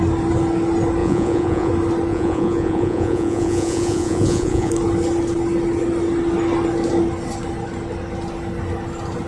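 Interior noise of a GAZelle Next minibus driving at speed: steady engine and road rumble with a constant droning whine, which drops in level about six and a half seconds in.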